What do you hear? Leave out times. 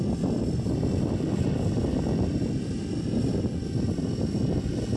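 Radio-controlled model helicopter flying: a steady rotor and motor sound.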